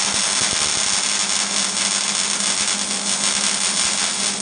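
MIG welding arc crackling steadily as wire is fed into the weld, over a faint low hum, with one sharp click near the end.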